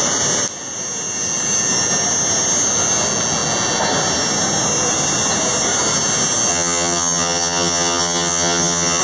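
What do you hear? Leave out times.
Indistinct crowd chatter, a steady hubbub of many voices with no clear words.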